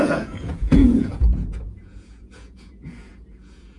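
Wrestlers grunting and yelling as one lifts the other, then a heavy low thud about one and a half seconds in as they slam down together onto an air mattress. Faint breathing and rustling follow.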